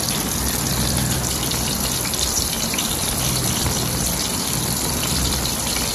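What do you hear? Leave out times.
Egg-and-oat-coated banana pieces deep-frying in hot oil: a steady sizzle with fine crackling, and a low hum underneath.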